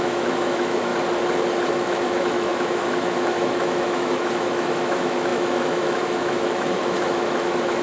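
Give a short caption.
Laser welding system with its XY motion table running: a steady hum with a constant low tone over an even hiss, and no distinct weld pulses.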